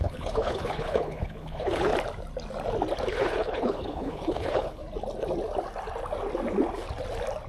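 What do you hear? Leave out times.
Shallow stream water running and gurgling, swelling and easing unevenly.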